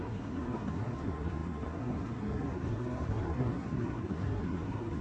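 Steady road noise inside a moving car's cabin: engine and tyres on pavement, an even low rumble with no breaks.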